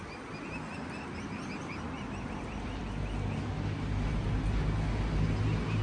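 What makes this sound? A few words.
swan cygnet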